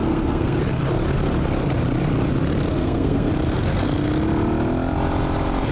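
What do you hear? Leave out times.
Dirt bike engine running while riding, heard loud and steady through a helmet-mounted camera along with the rush of riding.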